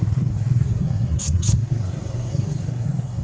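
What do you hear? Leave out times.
A motorcycle engine running with a steady low rumble.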